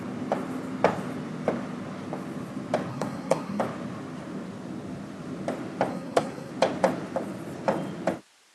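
Writing on a board by hand: irregular sharp taps and strokes, bunched more closely near the end, over a steady room hum. All of it cuts off suddenly shortly before the end.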